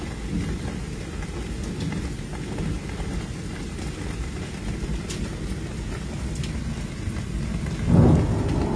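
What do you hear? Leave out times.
Thunderstorm at night.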